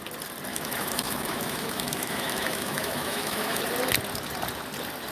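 Steady rain falling on floodwater and hard surfaces: a dense, even patter of drops, with one sharp click about three and a half seconds in.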